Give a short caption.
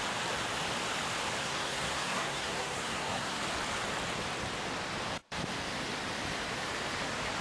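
Flooded river rushing through rapids below a dam: a steady, dense rush of fast water.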